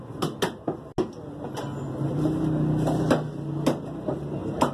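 Butcher's cleaver chopping meat on a wooden block: several sharp knocks at irregular intervals.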